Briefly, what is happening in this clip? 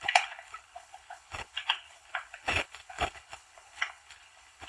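Wooden stirring stick clicking and scraping against a small ribbed plastic cup as coloured epoxy resin is scraped out of it: about eight faint, irregular clicks over near silence.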